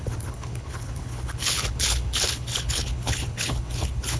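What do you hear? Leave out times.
Guinea pigs chewing hay and tugging dry strands from a cardboard tube: faint crunching and rustling.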